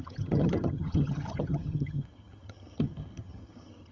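Rumbling handling noise on a phone microphone, mixed with sharp clicks and knocks, cutting off suddenly about two seconds in; one lone knock follows about a second later.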